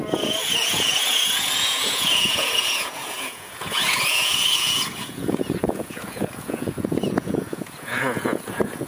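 Electric motor of an RC rock crawler truck whining under load as it churns through a mud pit. The pitch wavers, breaks off briefly, then rises and holds. Voices follow in the second half.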